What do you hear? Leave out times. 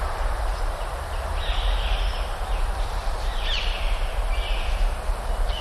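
Outdoor ambience.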